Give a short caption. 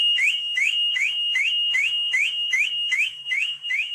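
A single sharp knock on the car's body.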